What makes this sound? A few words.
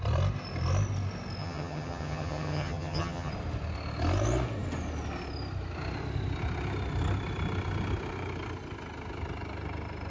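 tractor engine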